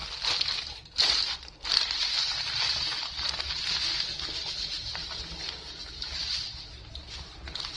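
Dried ground chilli flakes poured from a plastic bag into a clay mortar: a steady dry hiss of falling flakes and crinkling plastic, fading away over the second half.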